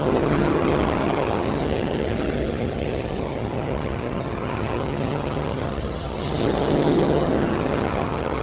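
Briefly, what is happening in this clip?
Ocean surf washing onto the beach, with wind on the microphone.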